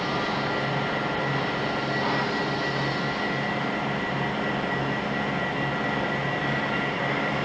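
NordicTrack treadmill running with nobody stepping on the belt: a steady motor hum with a thin high whine over the belt's noise, without footfalls.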